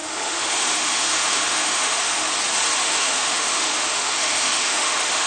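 Sydney steam tram #100 letting off steam: a steady, even hiss that comes in suddenly at the start and holds throughout.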